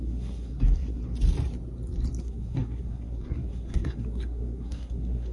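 A person chewing a bite of scallion pancake close to the microphone, with a few small knocks and clicks, the loudest about half a second in and again half a second later.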